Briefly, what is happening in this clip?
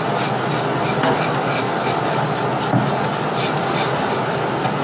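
A kitchen knife scraping along the skin of a small whole fish on a cutting board, in many quick rasping strokes.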